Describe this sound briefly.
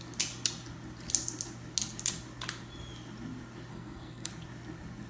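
Close-miked eating: scattered wet smacks and clicks of a person chewing and sucking on seafood boil held in the hand, over a steady low hum.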